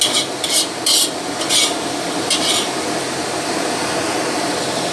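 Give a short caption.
Egg-coated fish fillets frying in hot oil in a wok, a steady sizzle.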